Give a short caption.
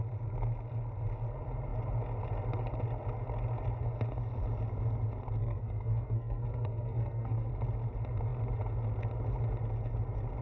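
Steady low rumble and rush of wind and road vibration picked up by a handlebar-mounted GoPro Hero 4 on a bicycle rolling along a paved trail, with no letup.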